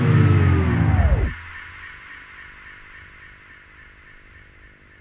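The track on a vinyl acetate slows and sinks in pitch to a dead stop about a second in, like a turntable powering down. After it only a steady hiss with a faint hum remains.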